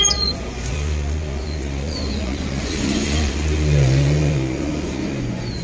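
A motor vehicle's engine running close by. Its low hum swells to a peak about two-thirds of the way in and then eases off. A few faint bird chirps sound above it.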